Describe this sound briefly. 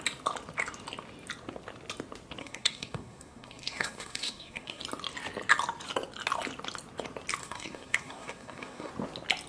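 Close-miked chewing of raw salmon sashimi: irregular wet smacks and clicks of the mouth.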